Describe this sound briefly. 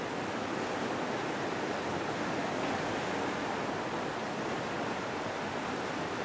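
Sea surf washing and breaking in a steady rushing hiss, with slight swells in level and no distinct single crash.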